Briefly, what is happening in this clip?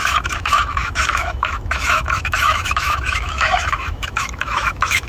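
A metal spoon stirring a drink in a stainless steel camping mug, scraping round the inside with a run of quick clinks against the metal.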